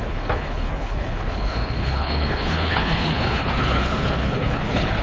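City street traffic: a steady rumble of passing vehicles, with a couple of brief high-pitched squeals around the middle.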